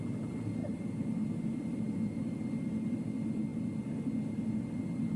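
Steady hum of a Boeing 777-300ER's GE90 jet engines heard from inside the passenger cabin, with a thin steady whine above it.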